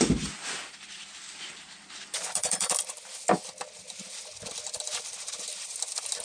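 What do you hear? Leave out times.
Small metal parts and tools clicking and clinking while the gearshift cam stopper and gearshift shaft assembly are taken off a Suzuki GS 500 engine.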